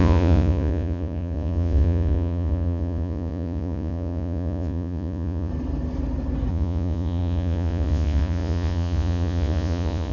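Boat's sterndrive engine catching and revving up, swelling once more, then settling into a steady idle. It is running on antifreeze drawn from a feed bucket through the water intake during winterization.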